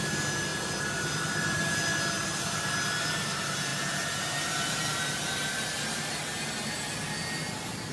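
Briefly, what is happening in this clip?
Pratt & Whitney F117 turbofan engines of a U.S. Air Force C-17 Globemaster III running on the ground as it taxis: a steady, loud rush of jet noise with high whining tones that drift slightly in pitch.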